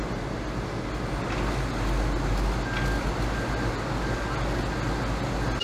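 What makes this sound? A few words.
hammer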